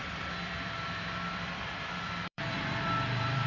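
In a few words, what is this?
paint sprayer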